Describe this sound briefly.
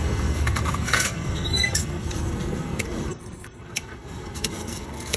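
Steady low rumble of road traffic with scattered light metallic clinks from a steel spoon and stacked steel plates.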